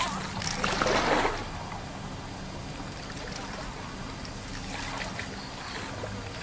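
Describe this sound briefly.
Water splashing and sloshing around a person wading through a muddy pond.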